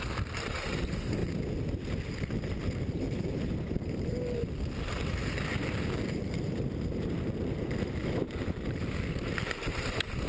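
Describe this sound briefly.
Wind buffeting an action camera's microphone while skiing downhill.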